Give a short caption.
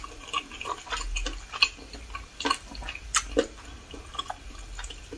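Close-miked chewing of lollipop chicken drumstick meat: soft, irregular wet mouth clicks and smacks throughout.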